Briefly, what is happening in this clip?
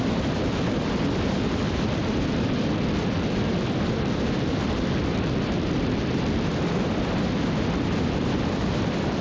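Steady rush of wind on a wing-mounted camera together with the running Cessna 152's four-cylinder Lycoming engine.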